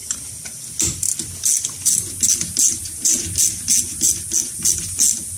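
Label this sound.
ratchet wrench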